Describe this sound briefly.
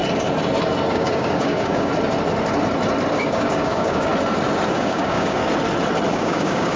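A long train of freight hopper wagons rolling past on steel rails: a steady heavy rumble with wheel clatter and clicks over the track.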